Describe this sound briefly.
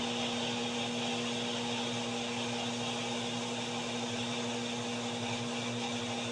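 An electric motor switches on suddenly and runs with a steady hum and a high hiss.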